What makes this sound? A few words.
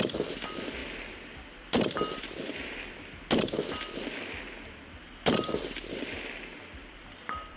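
rifle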